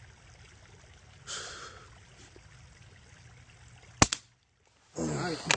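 A single rifle shot about four seconds in: one sharp crack, after which the recording drops out to silence for a moment.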